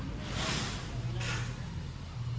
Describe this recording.
Ambiente sonoro del paradero de buses en el barrio San jorge.